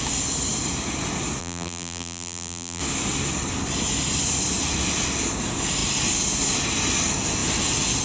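Steady hiss of steam from the NM class steam locomotive NM25's open cylinder drain cocks as it moves off slowly, over a low rumble.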